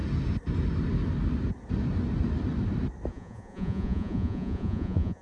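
CSX manifest freight train's cars rolling away into the distance, a low steady rumble that drops out abruptly four times.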